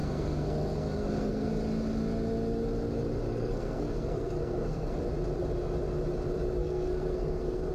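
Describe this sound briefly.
1988 Ford Mustang's engine heard from inside the cabin under hard acceleration on a race track, rising in pitch as the car speeds up.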